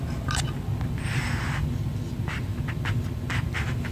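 Small Allen wrench turning the retaining screw of an AR-15 trigger guard in a stripped lower receiver: faint scattered clicks of the key and screw, with a short scrape about a second in.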